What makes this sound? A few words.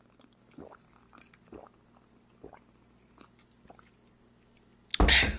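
swallowing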